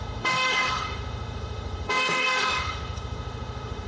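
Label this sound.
vehicle horn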